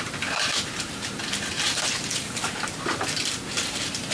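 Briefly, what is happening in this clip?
Packaging crinkling and rustling in the hands as a telescope eyepiece is unwrapped.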